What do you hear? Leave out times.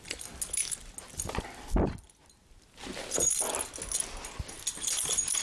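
A dog playing with a sock: scuffling.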